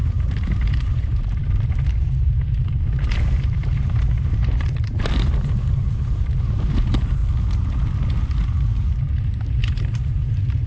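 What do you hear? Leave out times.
Mountain bike riding a dirt singletrack: a steady low rumble of wind and ride noise on the microphone, with frequent clicks and rattles from the bike jolting over bumps.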